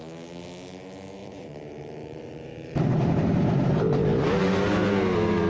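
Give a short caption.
Drag-racing motorcycle engines revving hard at the launch and pulling away, the sound fading and the pitch stepping as they accelerate.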